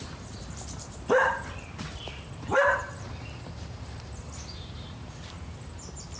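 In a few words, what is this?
dog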